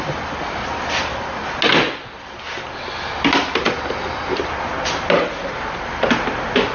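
Knocks and plastic clicks from a sit-on garage creeper being handled and its plastic cup-holder attachment being fitted, about nine sharp hits in all, the loudest one about one and a half seconds in.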